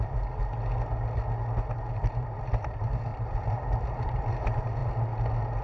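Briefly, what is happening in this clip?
Steady low rumble of wind and road vibration picked up by a handlebar-mounted GoPro Hero 4 on a bicycle rolling along a concrete path, with a few sharp knocks as the wheels cross the joints between the slabs.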